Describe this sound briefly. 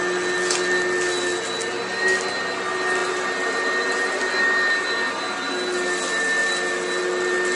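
Oreck XL Commercial upright bag vacuum running steadily over dirty carpet, its motor a constant hum with a high whine, with scattered short crackles and ticks as crunchy grit and debris are sucked up.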